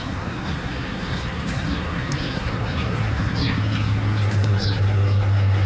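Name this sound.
bird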